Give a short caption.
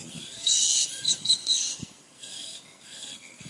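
A raven calling.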